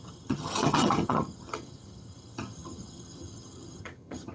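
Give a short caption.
Metal frying pan knocking and scraping on the metal pan supports of a gas hob as it is moved off the burner: a string of separate clanks.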